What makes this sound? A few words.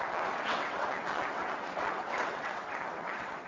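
applause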